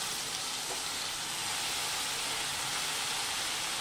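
Freshly washed, chopped spinach sizzling steadily in hot oil in a kadhai.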